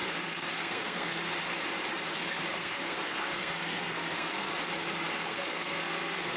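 Steady cabin noise inside a Boeing 737-800 rolling along the runway after landing: a even rushing hiss with a steady low hum from its CFM56 engines and air system.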